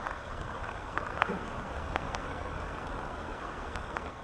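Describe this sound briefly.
Steady rain falling, with scattered sharp taps of drops close by.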